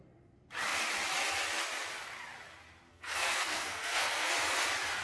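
Handheld electric angle grinder switched on twice in short bursts, each time running with a loud rushing whir for about a second and then winding down as it coasts to a stop.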